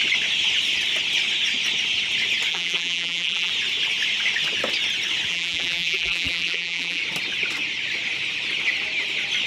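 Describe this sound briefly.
Hundreds of young Golden Misri chickens in a crowded flock all peeping and cheeping at once, a steady, high-pitched din without a break.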